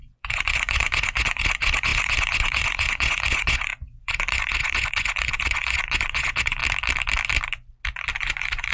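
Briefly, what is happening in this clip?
Fast, steady typing on a Sugar65 mechanical keyboard with Outemu Hanny full-POM linear switches and Domikey Hush keycaps.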